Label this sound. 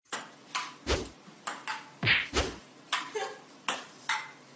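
ping-pong ball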